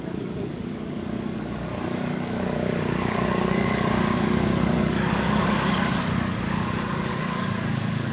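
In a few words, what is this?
vehicle engine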